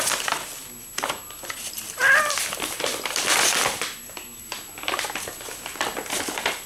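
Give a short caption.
Brown paper grocery bag crinkling and rustling in irregular bursts as a cat paws and scrambles at it.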